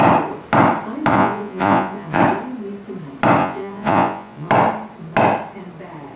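Mallet striking a carving gouge, driving it into a wooden relief panel: ten sharp knocks, about two a second, with a brief pause about two and a half seconds in.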